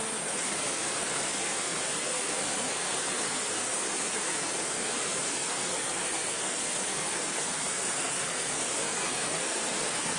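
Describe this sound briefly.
Rain-swollen floodwater pouring over small waterfalls and rushing down a rocky ravine bed: a steady, loud rush of water.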